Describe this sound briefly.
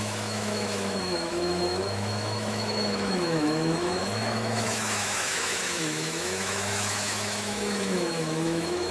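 Upright bagless vacuum cleaner running on carpet as it is pushed back and forth.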